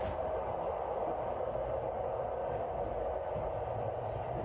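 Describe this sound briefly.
Passenger train running on the rails, heard from inside the carriage: a steady rumble with scattered clicks from the wheels and track.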